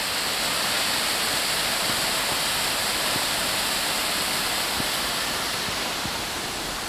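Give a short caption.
Steady rush of whitewater from a mountain creek's cascades, swollen by heavy rain.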